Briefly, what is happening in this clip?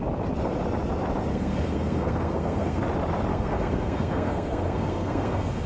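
Loud wind buffeting the microphone of a moving motorcycle, over the steady low hum of its engine.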